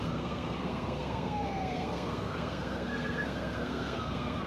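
Emergency vehicle siren wailing in a slow rise and fall: falling, rising again about two seconds in, then falling once more, over a steady low rumble.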